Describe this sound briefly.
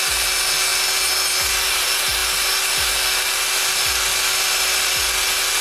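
Electric drill spinning a wire brush against a steel seat bracket, scrubbing the fresh welds and old rust clean.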